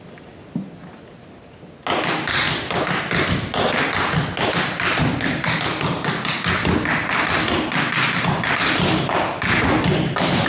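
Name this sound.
tapping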